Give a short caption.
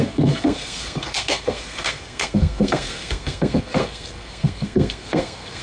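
White platform high heels knocking on a wooden floor as she steps and shifts her weight: a string of irregular short clicks and thuds.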